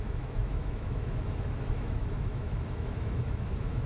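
Steady low rumble of road and engine noise inside a moving car's cabin, driving at a constant speed.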